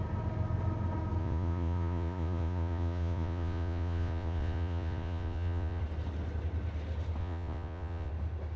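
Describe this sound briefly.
Freight train passing.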